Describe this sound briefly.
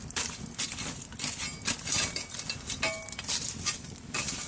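Wood campfire crackling with sharp, irregular pops.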